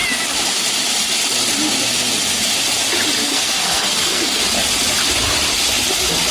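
Steady rush of flowing water in a polar bear's pool.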